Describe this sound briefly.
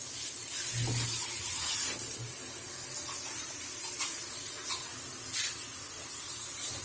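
Mutton-and-chana-dal shami kababs sizzling steadily as they shallow-fry in a little oil on a flat griddle.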